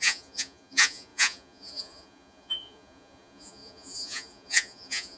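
Salt and pepper being added to a saucepan of sauce: a string of short, dry rasping strokes in two clusters, a few in the first second or so and a quicker run from a little before the fourth second.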